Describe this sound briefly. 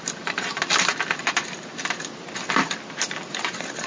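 Thin plastic drink-bottle pinwheel crinkling and rustling as it is handled, with scattered light clicks and taps as a thin rod is worked through its cap.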